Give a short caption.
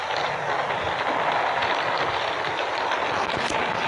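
Model railway train, a diesel locomotive pulling coaches, running along the track.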